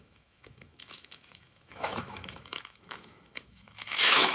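Plastic binder sleeve pages crinkling and rustling as they are handled while football cards are worked out of them, with the loudest, longest rustle near the end.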